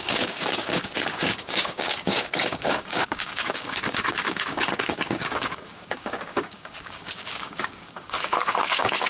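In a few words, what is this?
fish scaling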